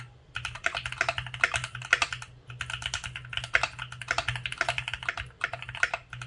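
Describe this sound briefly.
Fast, continuous typing on a Keychron Q3 mechanical keyboard with lubed Gateron G Pro Brown switches, foam and tape modded.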